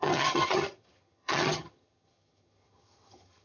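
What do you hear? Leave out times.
Plastic parts of a disassembled Cherry computer keyboard handled with gloved hands.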